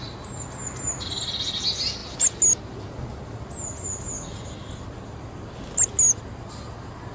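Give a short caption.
Common kingfisher calls.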